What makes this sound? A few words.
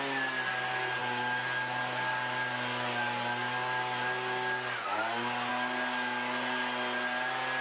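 leaf blower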